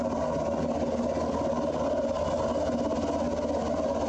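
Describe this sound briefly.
Black Hawk-type twin-turbine military helicopter running on the ground with its rotor turning: a loud, steady turbine-and-rotor noise that holds level throughout.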